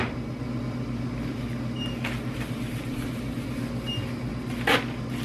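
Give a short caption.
A small plastic waste bin's lid snapping shut.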